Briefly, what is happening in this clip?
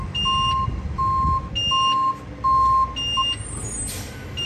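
Garbage truck engine running with two reversing alarms beeping.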